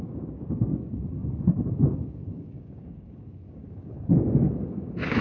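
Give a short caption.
Thunder from a nearby storm: low rumbling that swells and fades.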